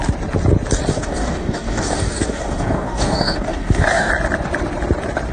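Young racing pigeons pecking seed off concrete: quiet, irregular taps of beaks on the stone.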